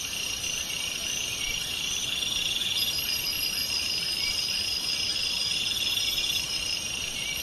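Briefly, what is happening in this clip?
Night chorus of calling insects and frogs.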